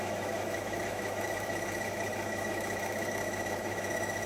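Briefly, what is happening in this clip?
Small metal lathe running with a four-jaw chuck spinning while a small carbide boring bar bores out stainless steel round stock.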